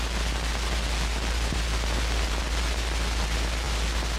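Steady hiss and low hum of an old film soundtrack, with one faint click about two seconds in.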